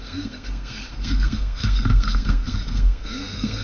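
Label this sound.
robot motor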